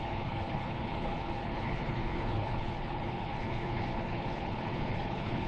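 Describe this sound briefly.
John Deere tractor running steadily under load, heard from inside the cab as it pulls a seedbed cultivator through the soil, with a steady whine over the engine drone.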